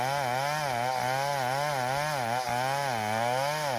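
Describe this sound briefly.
Chainsaw ripping a jati belanda log lengthwise into a board. The engine runs hard under load.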